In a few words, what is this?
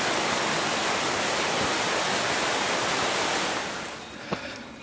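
noise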